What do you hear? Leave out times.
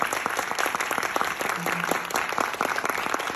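Audience applauding, a dense, steady clapping that fills the hall.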